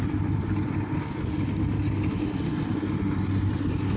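Kubota DC60 combine harvester's diesel engine running steadily under load while it cuts rice, a constant low drone.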